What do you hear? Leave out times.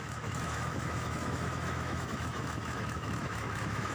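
A toy vehicle's small electric motor and gears whirring steadily.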